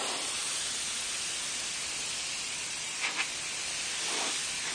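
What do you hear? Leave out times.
Pressure-washer spray hissing steadily as the wand's jet strips mildew off wet wooden deck boards.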